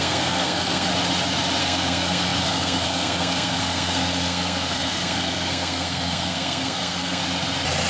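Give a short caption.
Kubota DC-70 combine harvester's diesel engine and machinery running steadily with a low, even hum as it cuts rice.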